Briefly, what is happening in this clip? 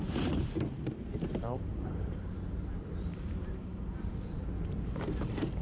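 Plastic trash bags rustling and crinkling, with clatters of plastic items, as gloved hands dig through a curbside trash pile.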